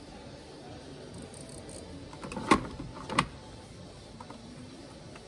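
Two sharp knocks, about two-thirds of a second apart, a little past the middle, over a steady background hum.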